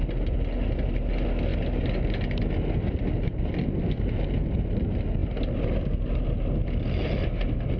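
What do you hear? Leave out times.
Wind buffeting the microphone of a camera mounted on a sailboat: a loud, steady rumble and rush with no let-up.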